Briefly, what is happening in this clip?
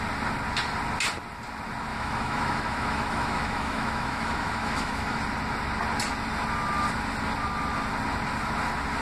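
Inside a running Orion VII CNG bus: steady engine and road noise with a low hum.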